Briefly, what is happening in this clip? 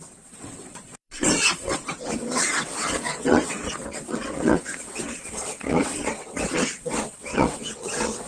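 A Yorkshire sow and her 22-day-old piglets grunting and squealing as the litter suckles.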